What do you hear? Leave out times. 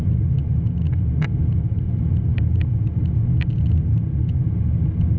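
Boeing 787-9 cabin noise as the airliner moves on the ground.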